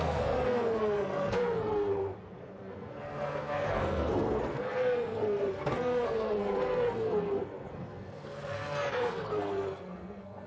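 V8 Supercars' 5.0-litre V8 engines, loud, as race cars go past one after another in three waves. Each engine note sweeps down in a run of falling steps.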